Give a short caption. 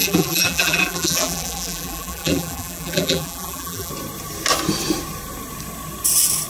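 Small clinks and taps of a glass rod and metal tools against a glass flask and a wooden workbench, as soldering acid is dabbed on and tools are set down and picked up for tinning. The taps are scattered.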